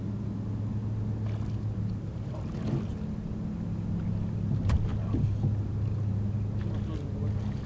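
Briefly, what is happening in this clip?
Steady low hum of a motorboat engine running in the boat channel.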